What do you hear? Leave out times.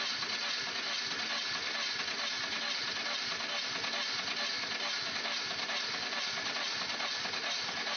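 Starter motor cranking a VAZ-21213 Niva's carburetted four-cylinder engine without it firing, a steady rhythmic chugging whirr.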